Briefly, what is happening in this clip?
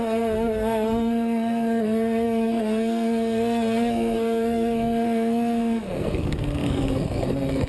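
Onboard sound of an automatic racing scooter's two-stroke engine under hard throttle.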